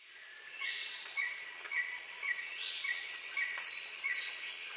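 Insect and bird ambience fading in: a steady high insect drone, a short chirp repeating about twice a second, and a few falling calls midway.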